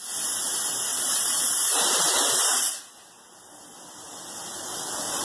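Aluminium pressure cooker hissing steam at its weight valve, with a louder burst of venting about one and a half seconds in that lasts about a second, then a quieter hiss building again; the cooker is at pressure and the dish is cooked.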